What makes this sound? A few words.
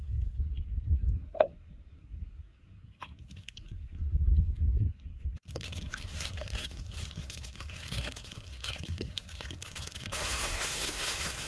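pouring water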